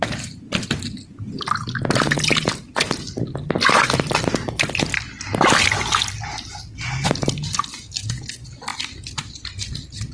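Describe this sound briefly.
Water splashing and sloshing irregularly, with many sharp clicks and crackles in between.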